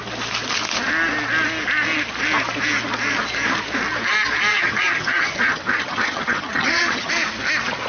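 Ducks quacking: a run of short calls, several a second, thickening from about a second in and loudest around the middle.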